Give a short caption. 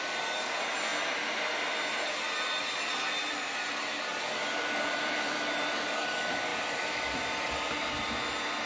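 Electric air-moving motor running steadily with a rushing whine, the vacuum-forming setup working the wrap film onto the steering-wheel trim.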